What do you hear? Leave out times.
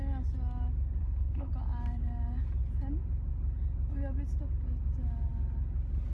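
Steady low rumble of a stopped bus with its engine idling.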